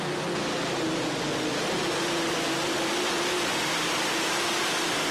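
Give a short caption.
Light Modified pulling tractor's racing engine running under full load as it drags the weight-transfer sled. The sound is loud and unbroken at a steady, high pitch.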